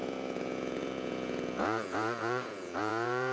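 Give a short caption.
Small two-stroke engine of a Chinese grass trimmer idling.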